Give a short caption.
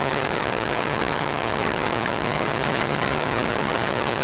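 Distant ocean surf heard from a clifftop overlook: a steady, even wash with no single wave breaking out.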